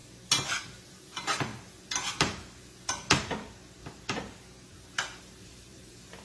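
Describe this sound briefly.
A spoon clinking and knocking against a pan while broccoli is tossed and stirred.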